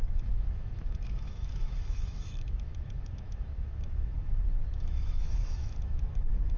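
Spinning reel on a feeder rod being cranked in two short spells, a fine rapid ticking whirr, over a steady low rumble.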